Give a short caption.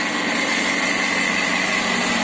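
Plastic recycling extrusion line running, with the strand pelletiser cutting extruded strands into granules: a steady machine drone with a high whine on top.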